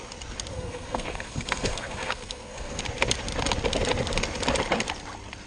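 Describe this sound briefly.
Yeti SB6 mountain bike descending a dirt trail: tyres running over loose dirt and roots, with the bike rattling and knocking over the bumps and wind on the chest-mounted microphone.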